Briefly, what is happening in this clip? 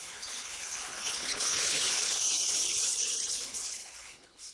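RC drift car driving and sliding on asphalt: a hiss of tyres scrubbing across the rough surface with a faint motor whine that rises and falls.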